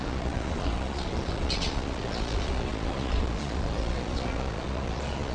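Caged songbirds giving scattered short, high chirps over a steady low background rumble.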